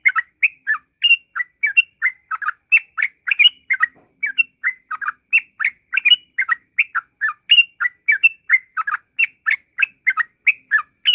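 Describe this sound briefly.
Yellow-vented bulbul (trucukan) singing in the fast, unbroken 'ngropel' style.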